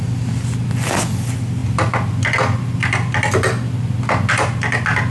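Typing on an original Macintosh M0110 mechanical keyboard: clusters of quick key clicks starting about one and a half seconds in, after one louder single click about a second in.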